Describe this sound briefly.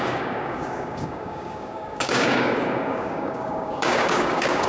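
Honour guard soldiers' boots stamping on a stone floor in a slow ceremonial goose-step march, each stamp ringing with a long echo in the hall.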